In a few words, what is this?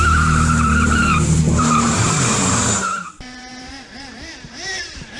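engine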